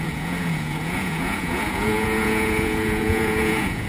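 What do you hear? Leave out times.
Kawasaki jet ski's engine running at speed, its pitch stepping up and down several times as the throttle changes, over the steady rush of water spraying off the hull.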